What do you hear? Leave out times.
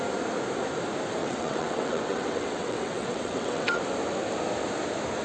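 Steady rushing noise of an indoor swimming pool hall, with a swimmer splashing through the water.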